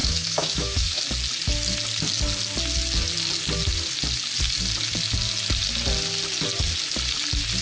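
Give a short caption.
Chicken breasts frying in oil and butter in a pot, a steady sizzle.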